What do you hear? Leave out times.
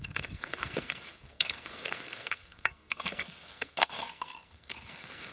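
A small hand hoe chopping and scraping into dry, stony soil: repeated knocks of the metal blade with gravelly scrapes and stones clinking.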